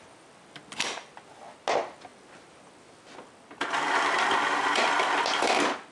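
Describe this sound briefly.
Miele Silverstar S280i canister vacuum cleaner (1200 W motor) running with a steady hum, its level dipping and rising a little while the power-control buttons are pressed.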